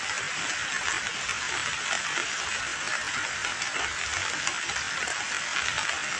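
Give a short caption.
Heavy rain falling onto a pool of muddy water: a dense, crackling hiss of countless drops striking the surface.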